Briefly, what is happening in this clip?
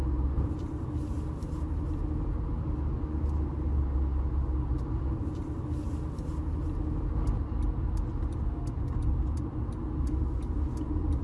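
A car on the move: steady low engine and road rumble, with faint clicks and rattles now and then.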